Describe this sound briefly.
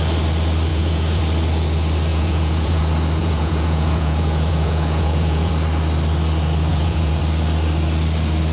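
Cessna light aircraft's piston engine and propeller droning steadily in cruise flight, heard from inside the cabin.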